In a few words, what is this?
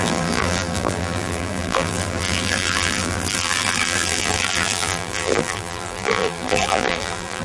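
pouring water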